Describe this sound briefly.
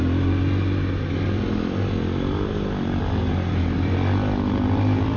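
Motorcycle engine running under way, its pitch rising and falling with the throttle.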